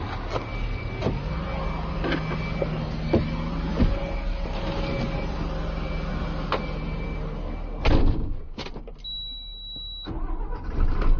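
Truck's diesel engine idling steadily, with scattered knocks and clicks and one loud bang about seven and a half seconds in. Near the end the engine sound drops away for about a second, leaving a thin steady high tone, then comes back louder.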